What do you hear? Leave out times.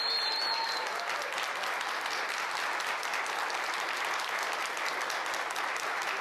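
A large audience clapping in sustained, steady applause.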